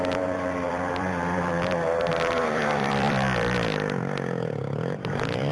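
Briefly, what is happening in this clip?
Engine of an off-road vehicle revving up and down repeatedly.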